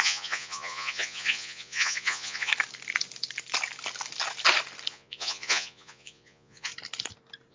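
Close crunching and crackling, dense for about the first five seconds, then thinning to a few scattered clicks.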